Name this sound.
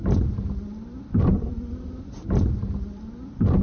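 windshield wiper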